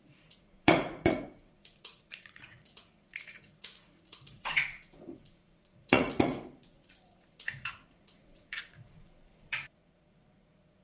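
Kitchen utensils and dishes knocking and clinking in irregular taps. There are two heavier thuds about a second in and another about six seconds in.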